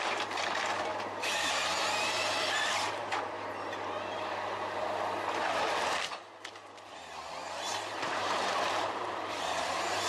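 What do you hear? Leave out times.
Forestry harvester at work: its diesel engine runs steadily under load while the hydraulic harvester head feeds tree stems through its rollers and strips off the branches, with rasping, crackling bursts over the engine.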